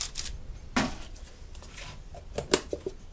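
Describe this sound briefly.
Aluminium foil crinkling and rustling in irregular bursts, with light clicks and scrapes, as buttered sub buns are handled and set down on a foil-lined baking tray.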